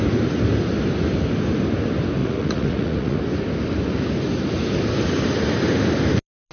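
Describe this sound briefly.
Wind buffeting the microphone, a steady low rushing with the wash of surf beneath it.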